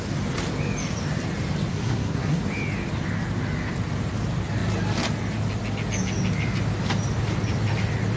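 Outdoor ambience: a few short bird chirps scattered over a steady low hum, with a quick run of faint ticks about two-thirds of the way through and a few single clicks.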